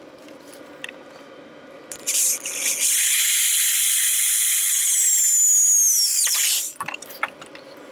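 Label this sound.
electric drill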